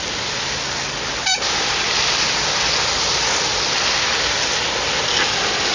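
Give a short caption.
Garden hose spray wand hissing steadily as it showers water onto soil.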